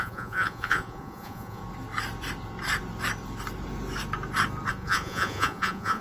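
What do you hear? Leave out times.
Hand-worked metal rasping.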